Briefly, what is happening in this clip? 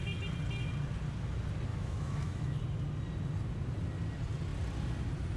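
Steady rumble of busy motorbike and car traffic.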